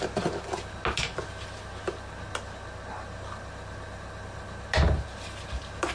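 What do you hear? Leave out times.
Scattered knocks and clinks of plastic containers and utensils being handled while colorant is measured into soap batter.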